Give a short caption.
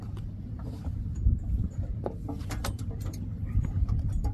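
Scattered light clinks and knocks of the tender's davit straps and metal fittings being handled, over a steady low rumble.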